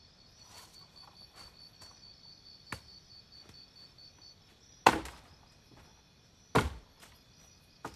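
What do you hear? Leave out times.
High chirping that pulses in a steady rhythm, with four sharp knocks spread through it.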